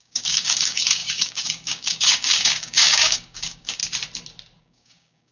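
Foil trading-card pack wrapper crinkling and tearing as gloved hands pull it open. A dense run of crackles lasting about four seconds, fading out near the end.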